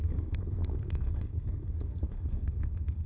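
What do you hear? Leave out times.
Off-road vehicle driving over a rough dirt track, heard from inside the cab: a loud, steady low rumble with frequent rattles and knocks.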